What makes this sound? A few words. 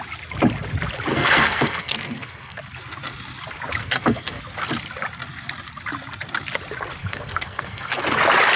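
boat hull water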